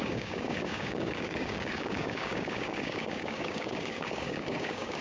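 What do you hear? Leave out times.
Bicycle tyres rolling over a loose gravel road: a continuous crunching and crackling with many small clicks as the bike rattles over the stones.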